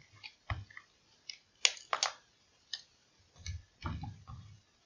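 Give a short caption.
Plastic TV remote case being pried open with a screwdriver: irregular sharp plastic clicks and snaps as the case clips give.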